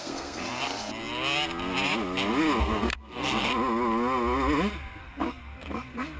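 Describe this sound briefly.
Yamaha YZ85 and KTM 125 two-stroke dirt bike engines revving up and down under throttle, their pitch rising and falling as they ride.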